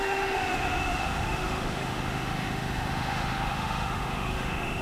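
Electric brushless motor and four-bladed propeller of an FMS F4U Corsair RC model in flight, a steady whine whose pitch sags slightly and comes back up near the end as the model passes overhead.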